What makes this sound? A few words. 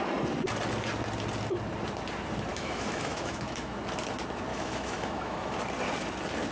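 food preparation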